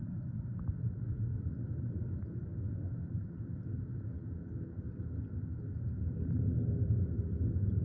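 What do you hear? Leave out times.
Airbus A380-842 jetliner's four Rolls-Royce Trent 900 turbofan engines passing overhead.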